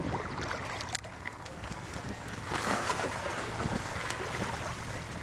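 Wind and small waves lapping against the shore, a steady rush with scattered small ticks and splashes.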